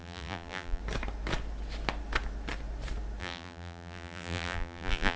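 A deck of oracle cards being shuffled by hand: quick, irregular papery taps and flicks, a few per second.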